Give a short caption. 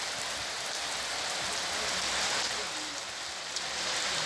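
Heavy rain falling steadily on wet earth and plants: a dense, even hiss with scattered drop ticks.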